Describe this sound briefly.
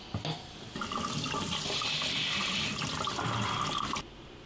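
Tap running onto hands being washed in a stainless-steel sink.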